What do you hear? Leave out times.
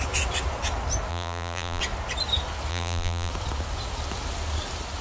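Young canaries in a cage giving short, scattered chirps, with a few sharp clicks, over a steady low rumble.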